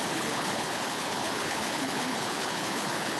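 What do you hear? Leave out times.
O gauge tinplate model trains running on metal track: a steady rushing noise of wheels on the rails.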